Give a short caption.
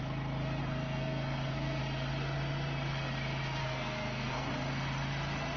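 2011 Toro Dingo TX427 mini skid steer loader's engine running steadily while the rubber-tracked machine drives around.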